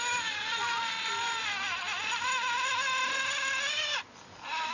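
Electric motor and geared drivetrain of a scale RC crawler truck whining as it crawls slowly, the pitch wavering with the throttle. It cuts off abruptly about four seconds in and starts again half a second later.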